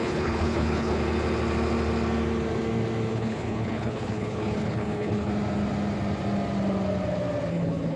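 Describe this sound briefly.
Ikarus 412 city bus heard from inside: the diesel engine and driveline run steadily with a whine.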